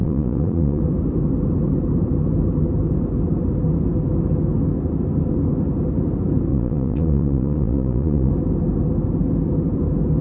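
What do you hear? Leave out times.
Steady cabin noise of an Airbus A320neo in the climb, heard from a seat beside the wing: its Pratt & Whitney PW1127G geared turbofan engines and the rush of air over the fuselage make a loud, even, low drone with a faint held hum.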